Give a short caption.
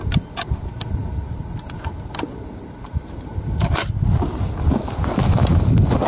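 Small metallic clicks and rattles of a reverse-cycle 12-gauge shotgun being handled and its action worked.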